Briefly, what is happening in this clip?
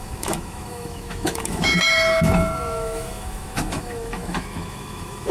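JCB 3DX backhoe loader digging soil: its diesel engine and hydraulics run under load with a wavering tone, with repeated clanks and knocks from the bucket and arm.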